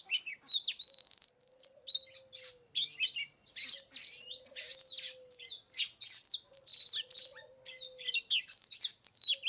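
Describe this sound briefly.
Oriental magpie-robin singing: repeated high whistled phrases of rising and falling notes.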